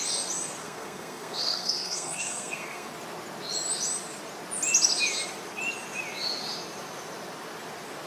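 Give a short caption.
Small birds chirping.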